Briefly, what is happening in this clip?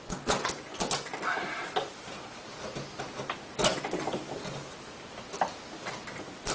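A folding knife's blade carving chips off a block of softwood: irregular sharp cracks as the blade bites in and the chips split away, with scraping between the cuts.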